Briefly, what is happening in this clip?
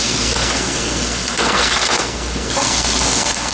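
Hot oil sizzling as rice crust (nurungji) fries in a shallow pan.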